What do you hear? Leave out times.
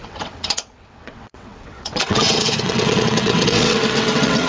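A Vespa Primavera scooter's two-stroke single-cylinder engine started from cold: a few clicks and rattles.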